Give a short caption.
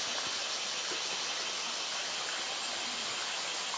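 Steady rushing noise like running water.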